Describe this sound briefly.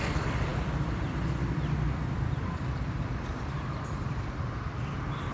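Boeing 737-800 airliner's CFM56 jet engines heard from the ground as it flies over at altitude: a steady, distant rumble.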